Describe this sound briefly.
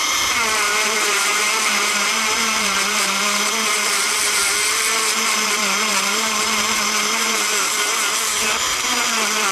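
Corded handheld rotary tool grinding down a dent in a tablet's full metal body: a loud, steady motor whine whose pitch wavers up and down as the bit bears on the metal.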